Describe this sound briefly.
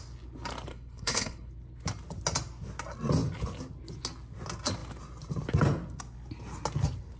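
Kneading a firm dough by hand in a hammered metal bowl.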